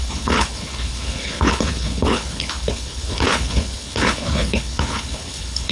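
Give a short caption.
Close-miked chewing of a mouthful of chocolate-coated mini chocolate cupcake, with sharp crunches and mouth clicks at irregular intervals.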